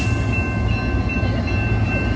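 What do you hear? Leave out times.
Amtrak passenger cars rolling through a grade crossing: a steady low rumble of wheels on the rails.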